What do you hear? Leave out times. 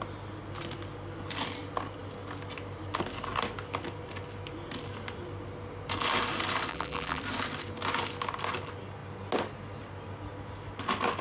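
Old metal screws clinking and rattling as a hand rummages through a pile of them in a plastic bin: scattered sharp clicks.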